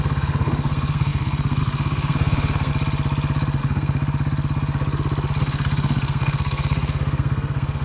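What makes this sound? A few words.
dirt bike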